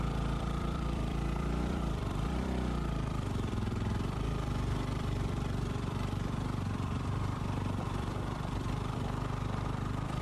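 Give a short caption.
Motorcycle engine running while riding over a rough dirt track.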